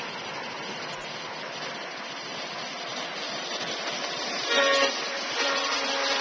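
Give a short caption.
O-gauge model diesel locomotives running on three-rail track, with a steady running noise. The locomotive sound system blows its horn.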